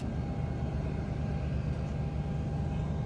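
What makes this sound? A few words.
hangar hum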